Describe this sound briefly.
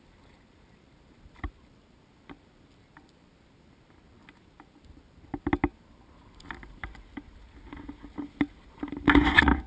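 A few scattered knocks aboard a small boat.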